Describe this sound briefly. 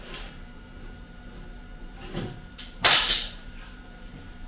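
A long slotted square steel tube being handled.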